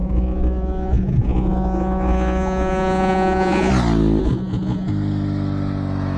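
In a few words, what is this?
motorcycle engine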